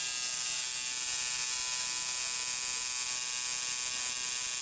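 Electric tattoo machine buzzing steadily as its needle inks lettering into the skin of a forearm, with an even, slightly nasal hum that stops abruptly just before the end.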